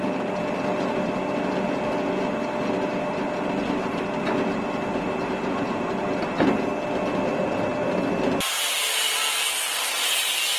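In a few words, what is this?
drill press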